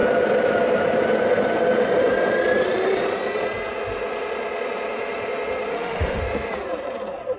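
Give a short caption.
Breville Barista Pro's built-in conical burr grinder grinding an espresso dose into the portafilter.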